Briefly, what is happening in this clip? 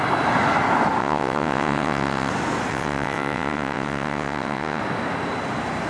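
Road traffic on a city street.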